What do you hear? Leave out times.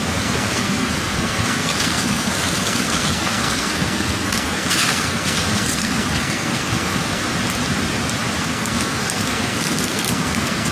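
Steady rushing hiss of flowing stream water.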